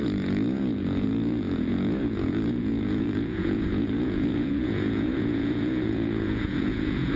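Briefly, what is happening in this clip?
Sidecarcross outfit's motorcycle engine running hard under race throttle, heard up close from the machine itself, its pitch rising and falling continually with throttle and gear changes.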